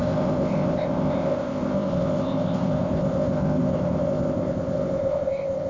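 Mitsubishi Fuso Canter dump truck's diesel engine pulling up a climb under a full load of sand, with a steady high whine held over the engine note throughout.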